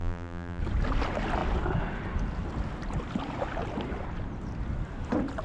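Canoe paddle strokes swishing and splashing in the water, with wind rumbling on the microphone and one sharp knock about five seconds in.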